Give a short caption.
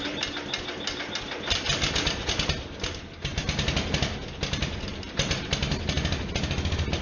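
Cold start of a Farm King MTD 990's Briggs & Stratton 16 hp cast-iron single-cylinder engine.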